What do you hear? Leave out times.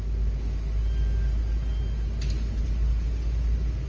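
Car driving in city traffic: a steady low rumble of engine and road noise.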